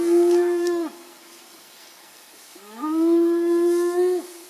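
Spotted hyenas whooping: two long calls, each sliding up briefly and then held on one steady pitch.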